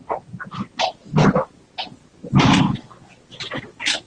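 Dry-erase marker squeaking and scratching on a whiteboard in a series of short, faint strokes as writing goes on.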